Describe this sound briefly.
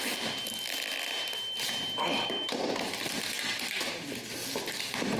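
Packing tape and cardboard being torn off a shipping box, with rapid crackling and crinkling.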